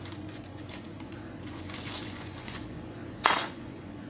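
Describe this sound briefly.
Plastic cheese-slice wrapper rustling and crinkling as slices are peeled out.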